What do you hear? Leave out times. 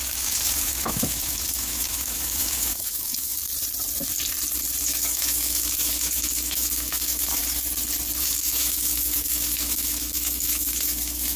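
Tofu-and-ground-beef patties sizzling and crackling in hot oil in a nonstick frying pan, with a few sharp clicks of a spatula against the pan.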